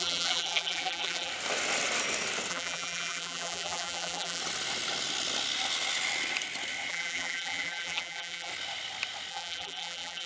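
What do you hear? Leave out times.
Battery-powered Trackmaster toy train motors whirring steadily as the engines run on plastic track.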